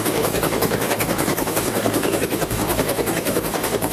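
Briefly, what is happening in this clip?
Landed helicopter running close by, its engine and rotor making a loud steady noise with a fast, even pulsing beat.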